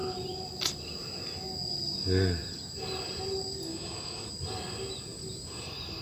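Insects chirring steadily as two high-pitched tones, the higher tone stopping about five and a half seconds in. A short mumble of voice comes near the start and again about two and a half seconds in, and there is one sharp click about half a second in.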